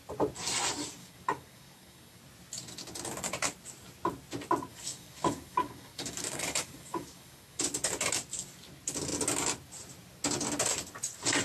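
Scissors snipping through stiff needlepoint canvas: an irregular string of short, crisp cuts, with the canvas sheet rustling as it is handled near the end.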